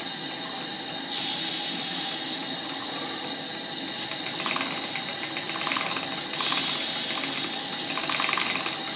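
Stuart 10H single-cylinder model steam engine running fast on live steam at about 35 psi, a steady hiss of steam with rapid mechanical ticking that comes and goes in short spells from about halfway through.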